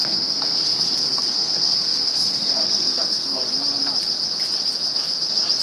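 Steady, high-pitched chorus of night insects, an unbroken shrill drone that holds at one pitch throughout, with faint distant voices underneath.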